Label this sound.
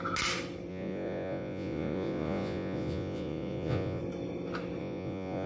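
kitchen utensils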